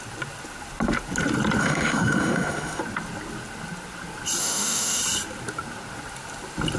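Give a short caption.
Scuba diver breathing through a regulator, heard through the camera's underwater housing.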